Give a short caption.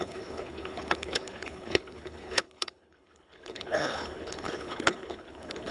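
Bicycle rolling along a paved road: steady tyre and wind noise with frequent sharp clicks and rattles from the bike.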